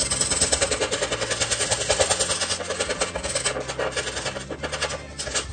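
A colouring pen scribbling quickly back and forth on paper, a rapid, even run of scratchy strokes as the hair of a drawing is filled in.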